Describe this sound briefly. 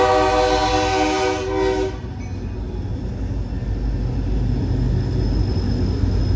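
EMD SD40-2 diesel locomotives approaching and passing close, the lead unit's air horn sounding five blasts.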